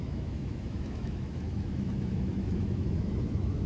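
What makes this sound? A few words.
jet engine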